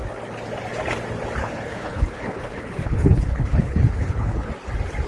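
Small sea waves washing and lapping against concrete tetrapods and rocks: a steady rush of water, with a few louder low surges a little past the middle.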